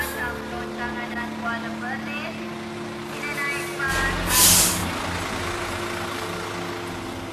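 Large coach engines idling with a steady low rumble, and a loud hiss of air brakes being released about four seconds in, lasting under a second, as the rumble deepens.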